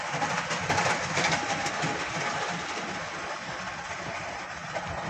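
Model railway locomotive running on the track: its small electric motor whirs and its wheels click along the rails. It is loudest a second or two in as it passes close, then carries on more quietly.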